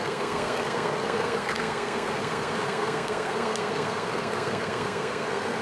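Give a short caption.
Honeybee colony buzzing steadily from an open hive while a bee-covered frame is lifted out, with a few faint clicks.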